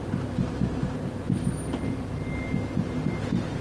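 Marker pen writing a kanji on a whiteboard: a run of soft, irregular taps as each stroke meets the board, with a faint thin squeak of the felt tip about halfway through.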